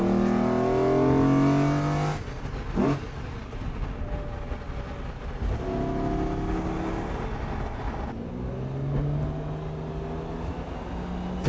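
Vector M12's Lamborghini Diablo-derived V12 engine accelerating, its pitch climbing, dropping at a shift about two seconds in, then climbing again in two more pulls.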